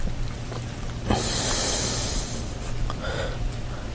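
One quiet breath out through the nose, lasting over a second, about a third of the way in. Faint small clicks and rustles of gloved hands working the coyote's ear hide follow near the end.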